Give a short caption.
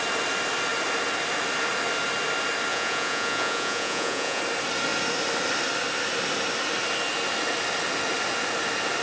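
Handheld hair dryer running steadily, a rushing blast of air with a faint motor whine, as it heats car window tint film to soften its glue.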